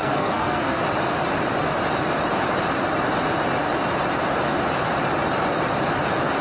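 Steady cockpit noise of an ATR 42-500 turboprop airliner in flight: engine and propeller noise mixed with airflow, holding even throughout with no changes.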